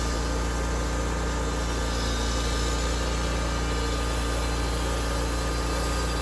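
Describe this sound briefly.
Homemade bandsaw mill's small engine running steadily at speed while its band blade is pushed through a pine log.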